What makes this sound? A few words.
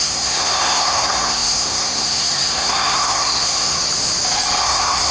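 sandhill crane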